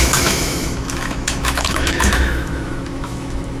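Typing on a computer keyboard: a few quick runs of light key clicks.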